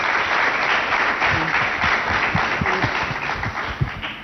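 Theatre audience applauding, a dense patter of many hands clapping that dies away near the end.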